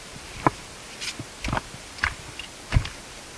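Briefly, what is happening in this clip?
Footsteps on a rocky mountain trail: boots stepping over loose stones.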